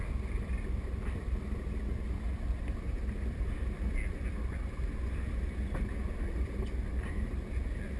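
Steady low rumble of wind on the microphone over open water around a small boat, with a few faint ticks.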